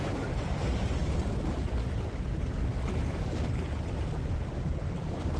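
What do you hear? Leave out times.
Small ocean waves washing against the boulders of a rock breakwater.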